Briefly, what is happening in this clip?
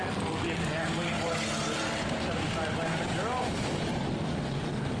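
Engines of a field of enduro race cars running laps on a dirt oval, a continuous mix of engine noise whose pitch rises and falls as cars pass, with spectators' voices mixed in.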